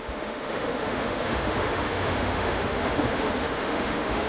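River rapids rushing: a steady noise of fast-flowing water that swells a little about half a second in.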